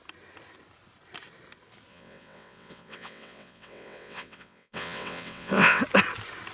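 Soft footsteps on a grassy dirt path uphill, scattered light steps and rustles. After an abrupt cut about four and a half seconds in, a brief loud burst of voice, the loudest sound.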